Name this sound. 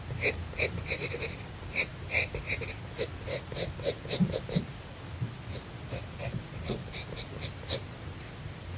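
pencil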